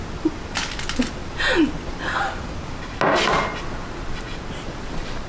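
Table sounds of a meal, light clicks of chopsticks and dishes, with a few short voice sounds. About three seconds in, a man lets out one sudden, loud, breathy burst of laughter.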